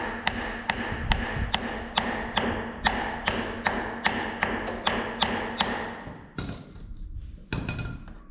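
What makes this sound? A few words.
hand tool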